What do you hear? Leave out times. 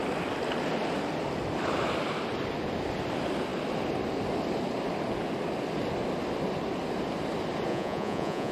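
Ocean surf breaking and washing over rocks close by.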